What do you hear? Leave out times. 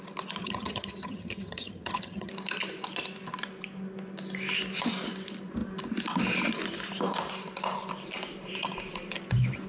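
Metal spoon stirring yeast and warm water in a plastic cup: irregular light clicks and scrapes of the spoon against the cup.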